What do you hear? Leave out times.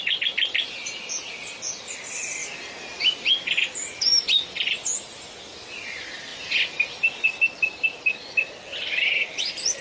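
Wild birds calling.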